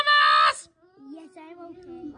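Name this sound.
child voice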